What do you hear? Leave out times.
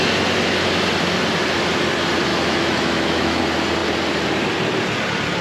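Motorbike engine running steadily while riding through city traffic, under a steady wash of road noise, its note shifting slightly now and then.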